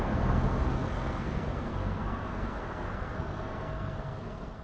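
Steady rumbling outdoor noise like road traffic, heaviest in the low end, easing off near the end and then cutting off abruptly.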